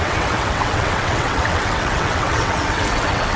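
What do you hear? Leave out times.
River water flowing steadily over shallow stones, with small birds calling.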